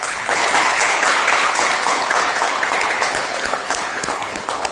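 Audience applauding, many hands clapping at once, thinning slightly near the end.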